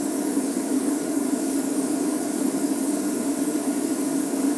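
Steady hum of a safari vehicle's engine idling, with an even hiss over it.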